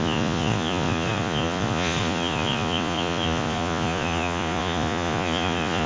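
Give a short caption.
Small birds chirping in short, quick repeated calls over a steady background hiss of outdoor air.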